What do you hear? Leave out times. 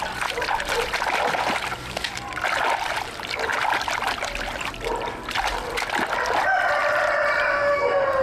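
Water splashing and sloshing in irregular bursts throughout.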